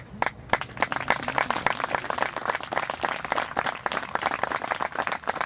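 A small audience clapping: a few single claps at first, then quickly filling into steady applause.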